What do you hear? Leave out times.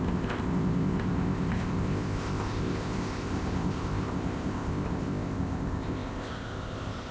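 Wind rumbling on the microphone over steady ocean surf.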